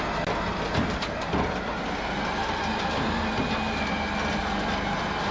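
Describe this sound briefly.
Recovery truck's bed-mounted winch hauling a car up the tilted flatbed on its wire cable.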